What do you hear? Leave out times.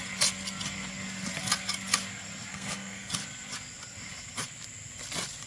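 A long-handled hoe chopping into dry, stony earth and dragging the loosened soil.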